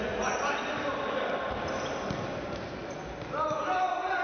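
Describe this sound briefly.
A futsal ball being kicked and bouncing on the wooden hall floor, with shouting voices on and around the court, all echoing in a large sports hall.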